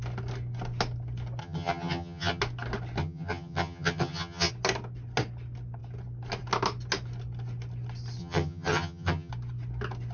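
Irregular plastic clicks and taps, some in quick clusters, as the plastic paper output tray of a Canon Pixma MX870 printer is pried at with a flathead screwdriver and pulled to unclip it. A steady low hum runs underneath.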